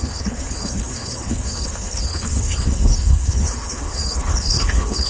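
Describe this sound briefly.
Crickets chirping.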